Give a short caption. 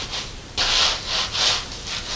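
Wooden boccia ball softener board pushed back and forth by a strapped-on forearm, rubbing a boccia ball against a towel.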